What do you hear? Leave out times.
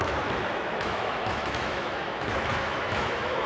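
Basketballs bouncing on a hardwood gym floor over the steady din of a busy gymnasium, with a few sharp bounces standing out.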